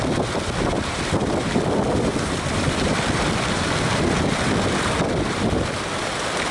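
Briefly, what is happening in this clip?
Fountain jets splashing into a pool, with wind buffeting the microphone.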